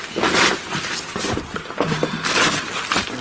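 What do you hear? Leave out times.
Irregular rustling and crinkling as cat food is handled and dished into bowls, with a few louder rustles.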